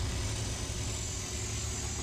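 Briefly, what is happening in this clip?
Radio-controlled CopterX 450 helicopter in flight: the steady whine of its electric motor and spinning rotor, its pitch shifting now and then as it manoeuvres.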